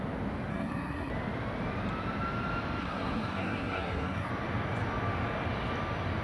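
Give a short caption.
Jet airplane passing overhead.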